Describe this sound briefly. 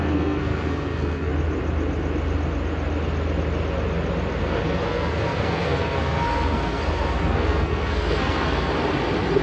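Steady rumble of passing traffic on a toll road.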